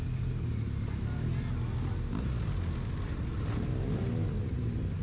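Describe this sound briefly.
Motorcycle engines running at low speed, heard from the rider's helmet.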